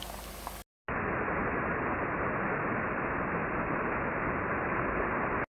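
Steady rush of stream water spilling over a small stone weir, a dense even noise. It cuts in abruptly about half a second in after faint outdoor ambience and a short gap, and breaks off briefly near the end.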